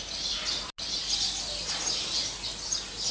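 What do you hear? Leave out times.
Small birds chirping repeatedly outdoors.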